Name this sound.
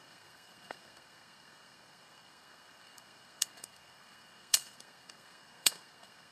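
twigs snapping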